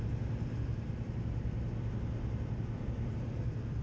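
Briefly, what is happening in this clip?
Single-engine Tecnam light aircraft's piston engine and propeller running steadily, heard inside the cockpit as an even low hum with air noise over it.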